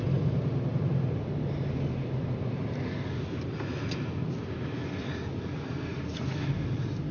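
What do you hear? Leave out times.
Four-wheel-drive truck driving, its engine and road noise steady.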